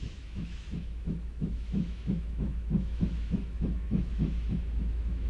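Exhaust beats of ČSD 555.3008, a Škoda-built 2-10-0 freight steam locomotive, working a goods train: a steady rhythm of chuffs, about three to four a second, growing louder over a low rumble.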